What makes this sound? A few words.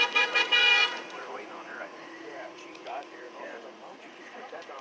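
car horn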